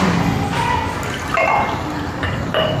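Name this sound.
cookware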